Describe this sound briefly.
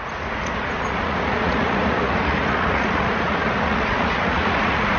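Steady traffic noise, an even rumble and hiss with no single event standing out.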